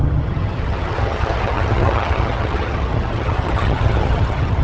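Ocean surf washing against a rocky shore, a steady rushing hiss that swells in the middle, with wind rumbling on the microphone.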